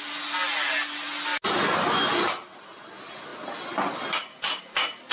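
A hammer striking a steel cleaver blank on an anvil: a quick run of sharp, ringing blows about three a second, starting about three and a half seconds in. Before them comes a steady hiss lasting a couple of seconds.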